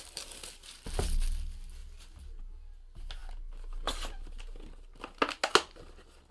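Plastic shrink wrap crinkling and tearing as a sealed hobby box of trading cards is unwrapped and its cardboard lid opened, with a few sharp snaps near the end.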